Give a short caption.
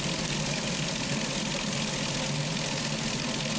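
Homemade Pelton wheel spinning at high speed with no load, driven by a garden-hose water jet: a steady hum from the spinning wheel over the hiss and splatter of water spraying off its buckets.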